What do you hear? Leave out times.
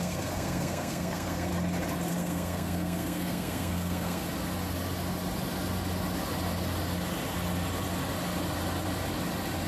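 Kubota DC-70 combine harvester's diesel engine running steadily as the machine works through soft, muddy ground, close to bogging down. The steady engine hum is mixed with the noise of its harvesting machinery.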